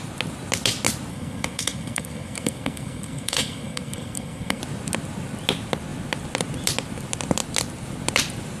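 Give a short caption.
Open fire crackling.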